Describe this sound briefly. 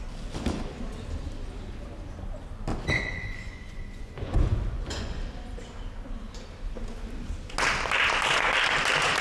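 A gymnast's dismount from the still rings lands on the mats with a single dull thud.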